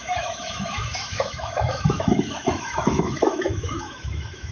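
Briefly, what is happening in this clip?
Rushing, churning floodwater of a swollen mountain stream, a continuous noisy wash with a heavy low rumble that swells and fades.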